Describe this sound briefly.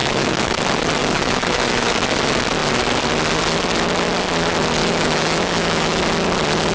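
Multicopter's electric motors and propellers whirring in flight, heard over the onboard audio with a loud steady hiss.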